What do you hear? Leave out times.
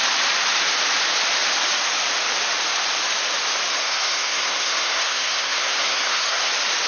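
Artificial rock waterfall splashing into a pond.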